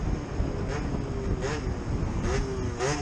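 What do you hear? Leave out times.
Motorcycle engine running at a steady note.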